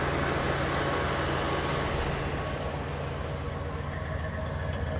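1974 Mercury Colony Park's 460 cubic-inch four-barrel V8 idling smoothly and steadily, its deep even hum a little softer in the second half.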